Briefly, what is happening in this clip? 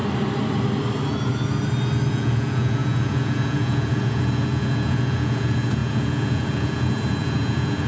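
Williams FJ44-2A turbofan engine of a Beechcraft Premier I spooling up during engine start, heard inside the cockpit.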